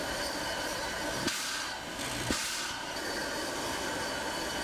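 Steam locomotive W 933 standing at the platform, giving a steady hiss. Two sharp knocks sound about one and a half and two and a half seconds in.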